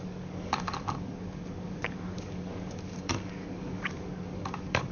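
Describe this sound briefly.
Crisp deep-fried baby corn fritters being picked up and set down on a ceramic serving plate.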